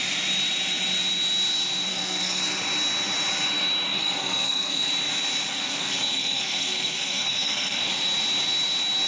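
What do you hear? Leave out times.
Turboshaft engines of several UH-60 Black Hawk helicopters running on the ground: a steady high turbine whine over a low hum.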